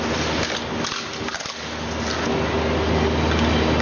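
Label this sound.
ventilation machinery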